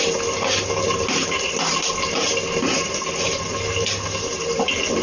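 Metal spoon scraping and tapping against a plastic plate and the pressure cooker's rim as chopped beans are pushed into the pot: a series of sharp taps, most of them in the first three seconds, over a steady low hiss.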